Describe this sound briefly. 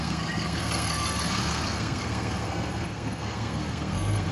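Pickup truck's engine running steadily at low speed, heard from inside the cab.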